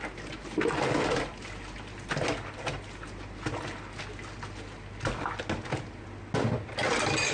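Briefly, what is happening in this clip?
Dishes washed by hand in a pot of soapy water in a stainless-steel sink: irregular sloshing and splashing, with clinks and knocks of cups against the pot and sink.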